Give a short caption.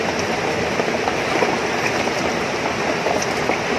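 Shallow rocky river rushing steadily, with scattered small splashes and drips in the water.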